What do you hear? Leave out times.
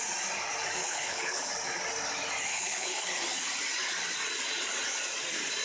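Upright vacuum cleaner running steadily, a constant rushing hiss.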